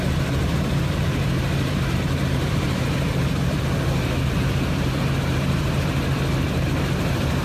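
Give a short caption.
Helicopter in flight heard from inside the cabin: a steady drone of rotor and engine with a strong low hum.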